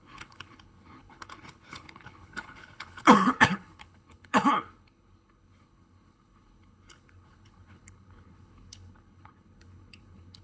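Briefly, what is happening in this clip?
Someone crunching and chewing a spicy ghost pepper tortilla chip: many small, crisp crunches.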